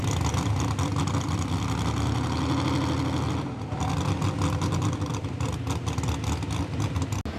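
Competition pulling vehicle's engine running loud at full power during a pull, with a brief sudden drop about seven and a half seconds in.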